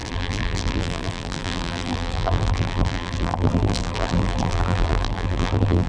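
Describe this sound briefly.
Riding noise from a Raider Z3X Pro 29er mountain bike: wind buffeting the microphone, with the tyres and bike rattling over a rough surface in many small clicks.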